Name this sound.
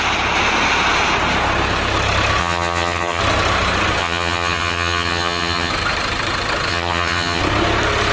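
firework fountain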